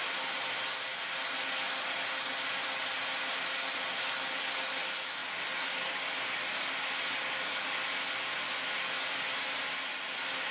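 Metal lathe running, its three-jaw chuck spinning a brass rod while a cutting tool faces the rod's end: a steady mechanical whir of motor and gears with a constant hum, dipping slightly in loudness a few times.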